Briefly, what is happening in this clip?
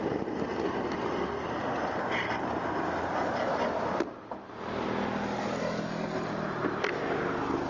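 Wind rush and tyre noise picked up by a camera mounted on a moving bicycle, with occasional sharp knocks and rattles as the bike rolls over bumps in the road.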